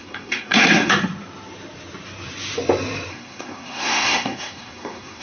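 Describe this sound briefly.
Aluminium pressure cooker and its lid being handled on a gas stove: a run of irregular metal clatters, knocks and scrapes.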